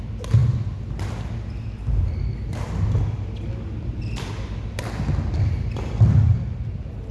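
Badminton racket strikes on a shuttlecock, sharp hits about once a second, with dull thuds of footsteps on the court floor, ringing in a large sports hall.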